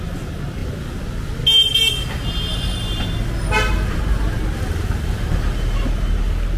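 Road traffic with vehicle horns honking over a steady low rumble of engines: a loud short honk about one and a half seconds in, a second honk right after it, and another short honk around three and a half seconds in.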